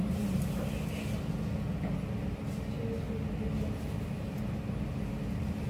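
Steady low indoor hum and rumble with a constant tone, like ventilation running, and faint distant voices murmuring now and then.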